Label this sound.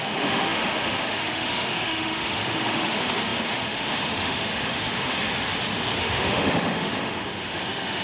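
train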